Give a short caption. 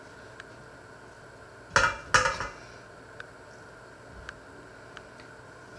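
Kitchenware clinking as pots and an enamel bowl are knocked by hand.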